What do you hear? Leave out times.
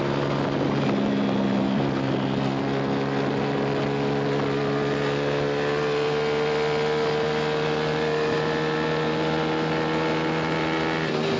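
A vehicle's engine runs steadily as it travels along the road downhill. Its pitch rises slowly.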